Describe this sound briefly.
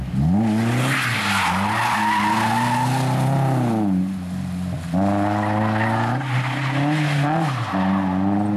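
Nissan S13 drift cars' engines revving hard, the pitch climbing and falling again and again, over the hiss and squeal of sliding tyres.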